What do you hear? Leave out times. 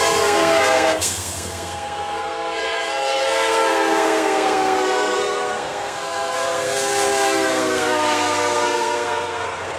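Diesel freight locomotives' multi-chime air horns sounding a series of long blasts at grade crossings, several of the chords sliding down in pitch as the trains pass.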